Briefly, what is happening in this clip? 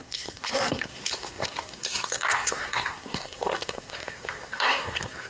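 Chewing and mouth sounds of someone eating soft braised catfish with rice: a steady run of short smacks and clicks, with chopsticks now and then tapping a ceramic rice bowl.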